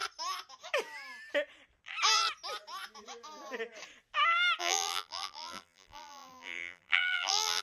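Infant laughing in repeated short bursts of high-pitched laughter, each burst falling in pitch.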